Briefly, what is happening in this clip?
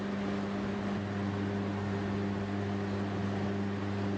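Steady machine hum: a low drone with an even hiss over it, holding the same level without change.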